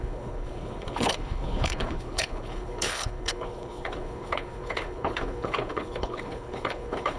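Hand ratchet on a long socket extension clicking while undoing 12 mm bolts, with metal tool knocks. A few separate clicks come first, then a quicker run of clicks, a few per second, in the second half.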